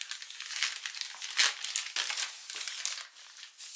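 Plastic mailing bag crinkling as it is cut open with scissors and handled: a dense run of short crackles, loudest a little over one and a half seconds in.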